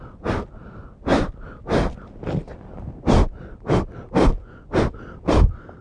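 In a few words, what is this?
breathing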